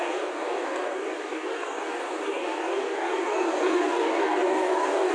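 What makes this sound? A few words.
backhoe loader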